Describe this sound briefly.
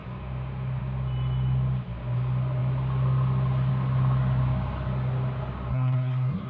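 A steady, low mechanical hum of an engine or motor running.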